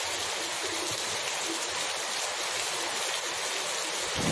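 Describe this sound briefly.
Heavy rain falling steadily on a flooded street and hard surfaces, an even hiss.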